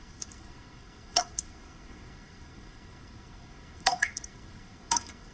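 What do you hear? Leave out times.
Water droplets plinking into still water, about six sharp drips with short pitched blips at uneven intervals, over a steady even pink-noise hiss.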